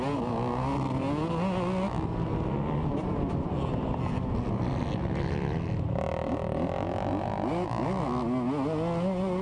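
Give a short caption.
Motocross dirt bike engine heard close up from the rider's own bike, its pitch rising and falling over and over as it is revved up and backed off around the track.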